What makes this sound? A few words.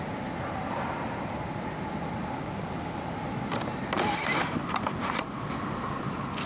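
ambience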